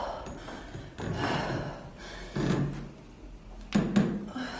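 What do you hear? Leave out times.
A woman breathing hard while exercising.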